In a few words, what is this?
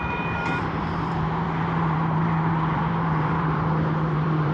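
crossing bell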